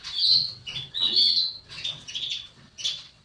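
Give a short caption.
Caged Portuguese Harlequin canaries calling.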